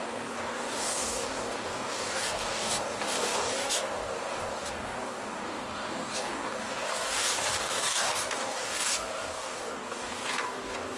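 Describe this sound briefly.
Cab noise of a Volvo VNL860 semi-truck creeping through a lot at low speed: a steady engine and road hum.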